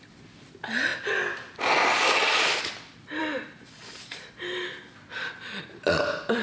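A woman burping and making strained, whimpering vocal noises in short separate bursts, in distress from the burn of extremely spicy fire noodles, with a longer breathy rush about one and a half seconds in.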